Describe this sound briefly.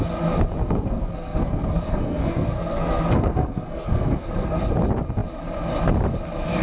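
Bus running along the road, its engine and road noise a steady drone.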